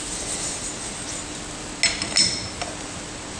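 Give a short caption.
Spanner being handled and hooked onto the lock collar of a lathe tailstock: a few light clicks.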